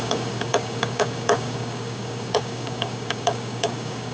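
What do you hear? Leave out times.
About a dozen sharp clicks at an irregular pace, typical of computer keys or mouse buttons.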